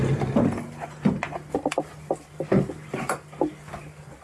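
A utensil scraping and knocking against the inside of a wooden mortar, tapping the pounded spice paste out onto a plate in a series of uneven sharp knocks. The mortar is then set down on the counter.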